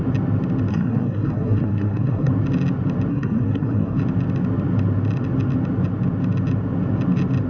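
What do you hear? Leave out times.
Steady cabin noise of a jet airliner in cruise: a constant low drone of engines and airflow past the fuselage, unchanging throughout.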